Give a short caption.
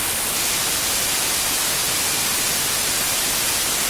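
Loud, steady static hiss, brightest in the treble and unchanging throughout.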